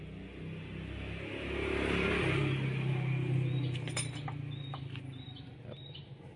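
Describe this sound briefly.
A motor vehicle passes by.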